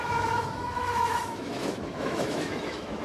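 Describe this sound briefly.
CSX freight locomotive horns sounding multi-note chords.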